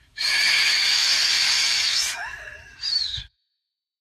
Sound effects > Human sounds and actions
Hissing Sound 02
Hissing sound, exhaling breath. It is an original sound, and I own it. It was not copied from anywhere or from anyone. I used a dynamic microphone for the sound I created. Thanks.
Death, Deathhiss, Exhale, Exhaling